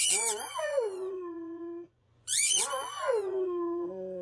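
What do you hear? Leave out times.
A dog howling at a squeaky toy: about four long howls, each sliding down in pitch and settling on a steady note, set off by high, sharp squeaks of the toy.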